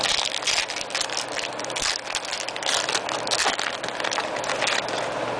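Foil trading-card pack wrapper being torn open and crinkled by hand: a run of quick crackling rustles that stops about four and a half seconds in.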